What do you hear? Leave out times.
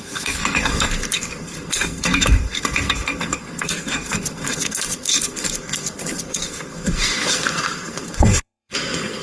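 Light metallic clicks and clinks of steel mounting bolts being handled and fitted by hand into a starter motor's mounting ears on an ATV engine.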